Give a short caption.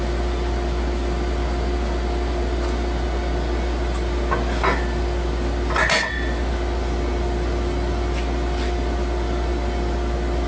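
Portable band sawmill's engine idling steadily with a low hum.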